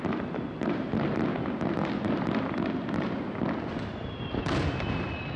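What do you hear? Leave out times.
Aerial firework shells bursting one after another: repeated loud bangs and booms.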